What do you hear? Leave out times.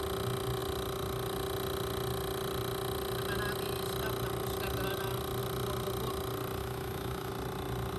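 Motor-driven pump running with a steady, even hum while it pulls the air-conditioning system down to vacuum before the refrigerant charge.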